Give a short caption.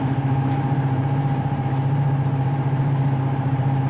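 Class 55 Deltic diesel locomotive's Napier Deltic engines running at idle.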